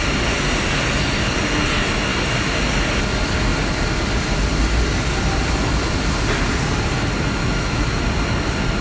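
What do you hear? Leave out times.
Steady mechanical running of a high-speed defect-cutting cross-cut saw line and its outfeed belt conveyor.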